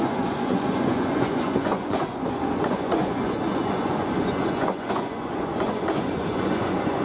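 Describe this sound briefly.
EP20 electric locomotive and its passenger coaches rolling in slowly while braking to a stop. A steady whine sinks slowly in pitch as the train slows, over the clatter of wheels across rail joints.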